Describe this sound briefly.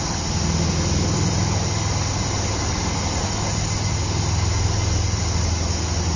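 Dense chorus of cicadas: a steady, high-pitched buzzing drone that does not let up, with a faint low hum beneath it.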